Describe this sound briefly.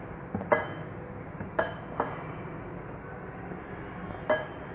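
Light glass clinks from a glass mixing bowl, knocked by the bangles on the hand pressing flour coating onto a chicken drumstick.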